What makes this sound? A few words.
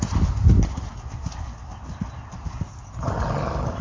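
horse hooves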